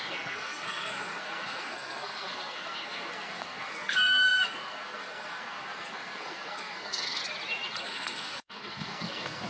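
Black woodpecker giving one long whistled call about four seconds in, its pitch dropping at the end. It sounds over a steady hiss with faint chirps of other birds, and the sound cuts out for a moment near the end.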